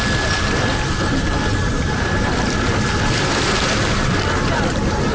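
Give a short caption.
Boat travelling on a canal: a steady low motor hum with water and wind noise, unchanging throughout.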